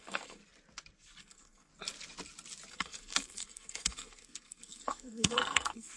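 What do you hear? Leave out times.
Dry branches and twigs snapping, with footsteps crunching on loose stones. The cracks come irregularly.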